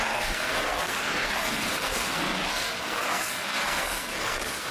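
Ice skate blades scraping and gliding over ice in a steady rhythm of strokes, a little under two a second.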